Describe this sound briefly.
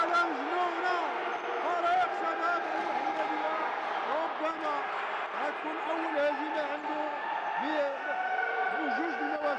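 Futsal being played on a wooden indoor court: the ball striking the floor and feet, and many short shoe squeaks, with loud raised voices over it.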